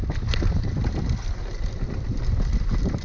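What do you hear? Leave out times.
TSW Jump mountain bike rolling fast down a dirt singletrack, its tyres on the dirt and frequent sharp knocks and rattles from the bike over bumps, under heavy wind rumble on the action camera's microphone.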